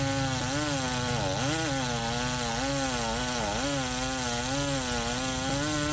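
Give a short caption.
Two-stroke chainsaw cutting into the trunk of a large rain tree.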